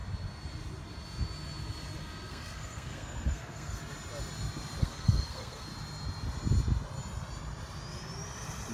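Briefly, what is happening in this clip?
Electric ducted fan of a radio-controlled model jet in flight.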